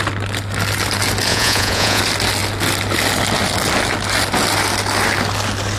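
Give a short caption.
Plastic shopping bag and clear plastic wrapping crinkling as a jacket is pulled out and handled, in two long stretches with a few sharp clicks between them. A low steady hum runs underneath.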